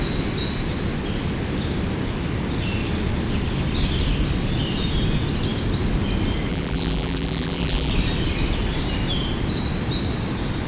Chaumont-Gistoux, Belgique - In the woods
Walking threw the woods, the Eurasian Blackcap singing. 1:20 mn, I'm detected and one of the birds gives an alarm signal. Only the Common Chiffchaff is continuing, but quickly the territorial Eurasian Blackcap is going back to the elevated tree.